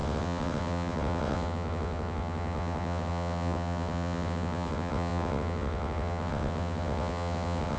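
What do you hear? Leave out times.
Silo-filling machinery running steadily: an H&S twin-auger forage box unloading chopped hay into a tractor-driven Dion forage blower, with engine hum and the blower and wagon beaters turning.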